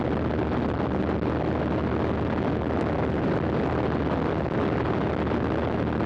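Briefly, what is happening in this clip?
Fokker Dr.I triplane in flight: its engine runs steadily under heavy wind rush in the open cockpit, heard on an onboard camera microphone.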